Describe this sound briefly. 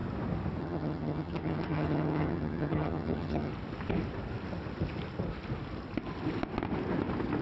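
Large aerial fireworks display: many shells bursting in quick, irregular succession, some sharp and loud, others fainter and crackling.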